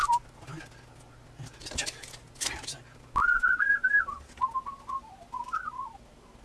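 A man whistling a short, wandering tune, a brief phrase just after the start and a longer one from about halfway through, with a few clicks and knocks from handling tools.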